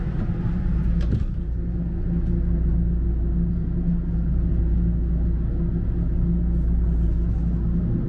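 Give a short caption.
Toronto Rocket subway train running, heard from inside the car: a steady low rumble under a steady motor hum.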